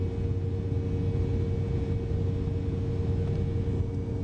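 Steady in-cabin drone of an Embraer 190 airliner in flight, heard from a seat beside the wing: its General Electric CF34 jet engines and the rush of air, with a constant low hum and a steady higher tone.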